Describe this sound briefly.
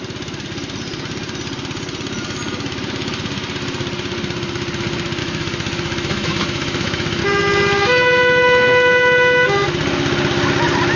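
Miniature railway locomotive approaching with its passenger train, its running noise growing louder.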